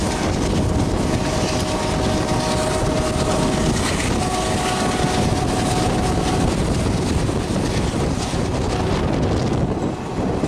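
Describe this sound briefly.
Passenger train running at speed, heard from an open coach door: a steady rush of wheel and rail noise with clattering over the rail joints.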